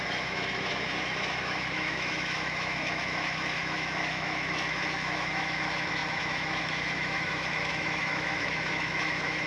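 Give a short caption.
Plate compactor's Honda GX single-cylinder four-stroke petrol engine running steadily as the plate works over gravel.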